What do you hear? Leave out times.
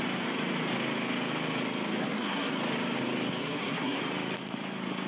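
Small engine of an open off-road ride vehicle running steadily as it drives along, heard from on board.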